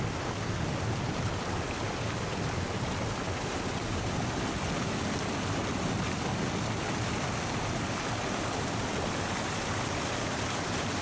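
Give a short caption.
Fast-running water rushing and churning over rocks: a loud, steady rush with no letup.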